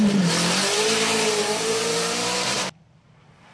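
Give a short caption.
Rally car engines revving hard in a run of short clips. Each engine note climbs and drops repeatedly through gear changes and lift-offs, and the sound cuts off abruptly between clips.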